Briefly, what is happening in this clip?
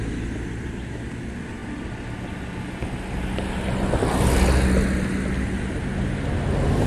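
Road traffic: vehicles driving past close by, engine and tyre noise swelling and fading with each pass. The loudest and longest pass.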